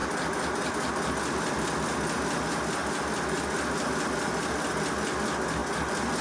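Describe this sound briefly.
5-inch gauge GWR pannier tank model locomotive running steadily on compressed air, its cylinders exhausting in a fast, even beat and its wheels spinning on the rollers of a rolling road. One end is lifted off the rollers, and the engine runs more freely and sounds better. The owner puts the drag with full weight on the wheels down to suspension that is too soft, leaving the engine sitting too low on its axles.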